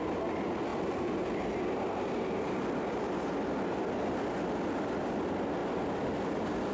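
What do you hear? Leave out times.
Tobu 9000 series electric commuter train pulling out of an underground station.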